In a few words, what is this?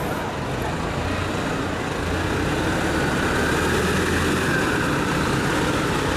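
bus engine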